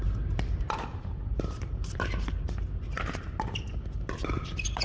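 Pickleball rally: paddles striking a hard plastic pickleball with sharp pops, about six hits at an uneven pace of roughly one every half second to a second, the loudest about a second in.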